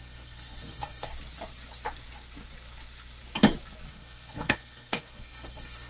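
Sharp metal clicks and knocks from a stainless-steel pressure cooker's lid and handle being worked open, the loudest about three and a half seconds in and two more about a second later, after a few lighter clicks. A faint steady hiss runs underneath.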